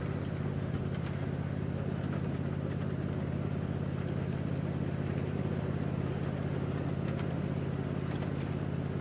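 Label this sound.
engine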